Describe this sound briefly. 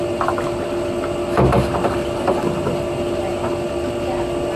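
A steady hum runs throughout, with scattered knocks and clatter of a long pool-skimmer pole being handled on a wooden deck.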